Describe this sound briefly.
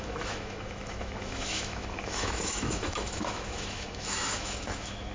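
Handling noises of a person at a table: rustling, light clicks and knocks over a steady low hum.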